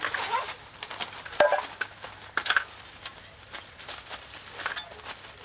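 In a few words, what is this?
metal parts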